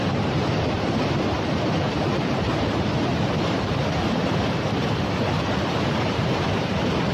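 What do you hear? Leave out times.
Waterfall and mountain river in flash flood, a loud, steady rush of white water pouring over rocks: the river swollen by heavy rain.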